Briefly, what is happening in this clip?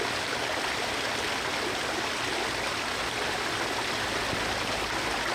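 Backyard garden waterfall running, a steady splash and rush of falling water.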